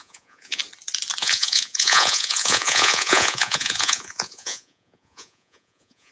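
Foil wrapper of an Upper Deck Series 2 hockey card pack being torn open and crinkled, starting about half a second in and lasting about four seconds.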